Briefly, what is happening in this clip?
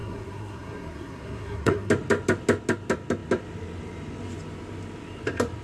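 A small spice container is tapped against the rim of a pressure cooker to knock out turmeric powder.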